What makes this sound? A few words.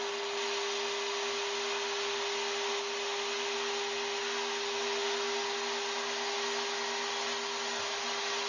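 router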